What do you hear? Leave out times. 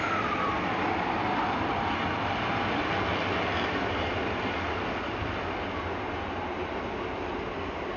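Transport for Wales Sprinter-type diesel multiple unit passing close and pulling away.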